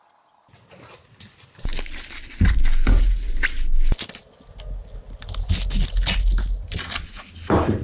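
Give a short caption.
Red polypropylene sheathing tape (Tuck Tape) being pulled off its roll and pressed down over the cell ends of a lithium-ion battery module.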